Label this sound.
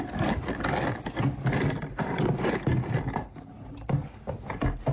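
feed bucket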